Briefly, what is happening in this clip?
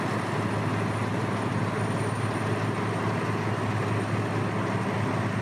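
Rotochopper wood grinder running steadily while it grinds wood into coloured mulch.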